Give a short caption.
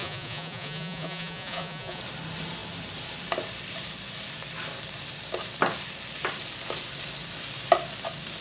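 Diced Spam, carrots and spring onions sizzling steadily in a nonstick wok while a plastic slotted spatula stirs and scrapes them, with frequent sharp clicks of the spatula against the pan.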